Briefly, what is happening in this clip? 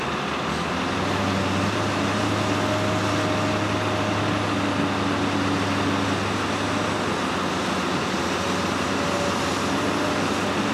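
Heavy diesel engines of an articulated dump truck and a Komatsu PC210 LC tracked excavator running steadily.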